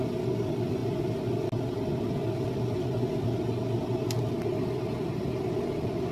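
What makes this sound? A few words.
cutlery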